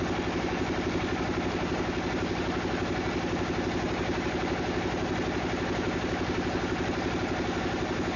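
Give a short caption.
Bandsaw mill machinery running loudly.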